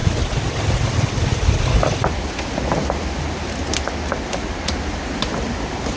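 Rounded river stones knocking and clacking against each other as they are set in place by hand, with one sharp knock about two seconds in and scattered lighter clicks after. A low rumble runs under the first two seconds.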